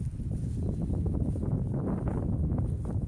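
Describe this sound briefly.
Wind buffeting the microphone.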